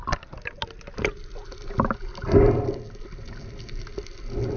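Water heard through a camera just under the surface as a diver goes in off a boat: a run of sharp splashes and bubble pops in the first second, then muffled gurgling with a louder swell of water noise about halfway.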